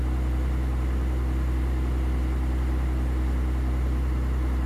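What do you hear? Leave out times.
A ferry's engine running with a steady, unbroken low drone and even hum.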